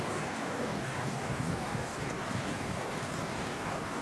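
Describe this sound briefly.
Calm water cave ambience: a steady wash of running water with small drips all through it.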